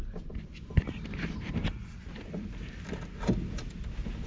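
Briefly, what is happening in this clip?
Scattered clicks, knocks and rustles from hands working a red power cable into a car-audio amplifier's power terminal.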